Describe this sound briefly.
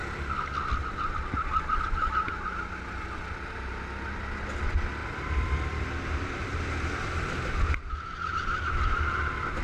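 Go-kart engine heard onboard, revving up and dropping back again and again as the kart is driven through a lap's straights and corners, over a steady low rumble.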